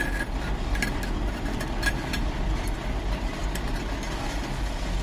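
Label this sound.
tram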